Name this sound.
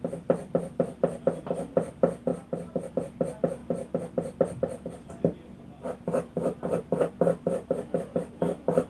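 pencil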